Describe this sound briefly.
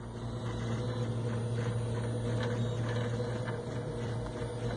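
3D printer running with its printed extruder gearbox, giving a steady mechanical hum.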